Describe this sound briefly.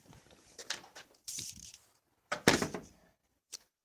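Rustling, clicks and knocks from a phone camera being handled and carried with its lens covered.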